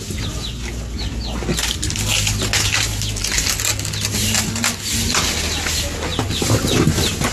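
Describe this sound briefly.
Young pigs rooting and feeding at a wooden trough: many short clicks and crunches of snouts and chewing in the feed, with a few low grunts. Short high chirps recur throughout.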